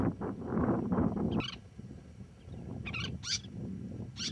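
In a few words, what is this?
pratincole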